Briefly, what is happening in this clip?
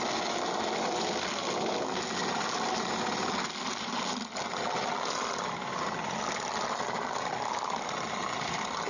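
Motor-driven rubber-finger chicken plucker running steadily, its fingers beating against a chicken held down in the barrel to strip the feathers.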